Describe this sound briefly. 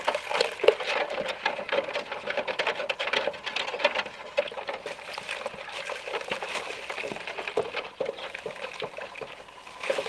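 White powder poured from a paper sack into a metal bucket of water, a steady pouring hiss. After a break it is stirred in with a wooden stick while more is poured: uneven sloshing and scraping with small knocks against the bucket.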